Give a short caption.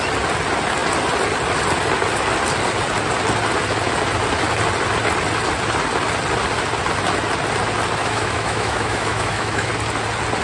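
Heavy rain falling steadily, with a few faint, short high chirps over it.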